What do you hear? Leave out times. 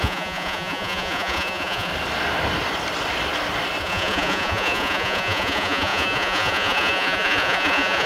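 Class 56 diesel-electric locomotive running past with a train of hopper wagons, its engine and rolling wheels a steady rumble.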